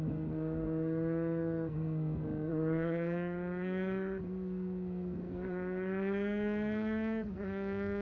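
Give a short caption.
Triumph Street Triple 675's inline three-cylinder engine through a LeoVince GP 3-2 exhaust with dB-killer, heard from on the bike while riding. The revs climb and drop again and again as it accelerates.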